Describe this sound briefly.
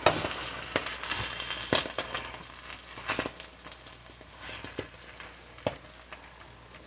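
Omelette eggs frying in a pan with a soft, steady sizzle and crackle, swelling in places. A few sharp utensil-like clicks come through.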